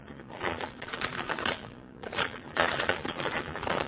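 A plastic tortilla chip bag crinkling as it is handled: a run of sharp crackles that gets busier about two seconds in.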